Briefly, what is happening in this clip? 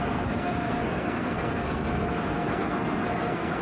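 Sonny's conveyor car wash tunnel running: spinning friction brushes scrubbing a car amid water spray, a loud, steady rush of noise with a steady high whine throughout.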